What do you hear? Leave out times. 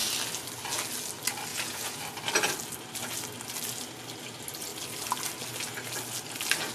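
Wooden spoon stirring and mashing wet pumpkin in an enamelled pot, working in a splash of water just added, with irregular soft squelches and scrapes over a steady faint hiss.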